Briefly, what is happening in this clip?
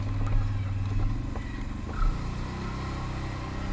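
Can-Am ATV engine running while riding a rough trail.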